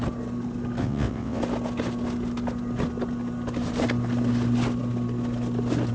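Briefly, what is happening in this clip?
Industrial sewing machine running while clear vinyl and soft-top fabric are stitched together: a steady motor hum, with a lower hum that comes and goes as the machine stitches in short runs. Irregular clicks and rustles come from the stiff vinyl and fabric being handled.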